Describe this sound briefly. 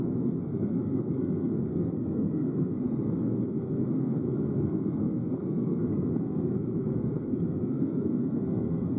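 Steady cabin drone of a jet airliner climbing after take-off, heard from inside at a window seat: engine and airflow noise as an even low rumble.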